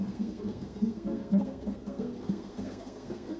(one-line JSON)
{"title": "Gelegenheiten, rupp et al. am 20.03.2009", "latitude": "52.48", "longitude": "13.44", "altitude": "43", "timezone": "GMT+1"}